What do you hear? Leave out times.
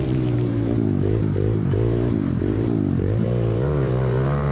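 Pit bike's small single-cylinder four-stroke engine revving up and down in quick throttle blips.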